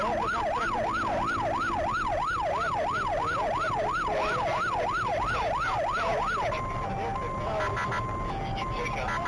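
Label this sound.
siren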